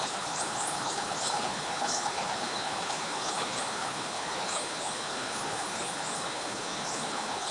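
Birds chirping: short high rising chirps, often in quick runs of two or three, repeating throughout over a steady background hiss.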